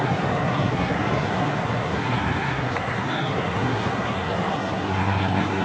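A distant freight train's low rumble fading away, with birds chirping. A low diesel engine drone comes up near the end.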